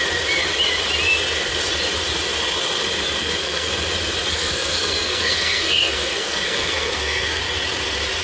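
Russell Hobbs electric hand mixer running steadily, its twin beaters whisking a batter in a glass bowl; it cuts off near the end.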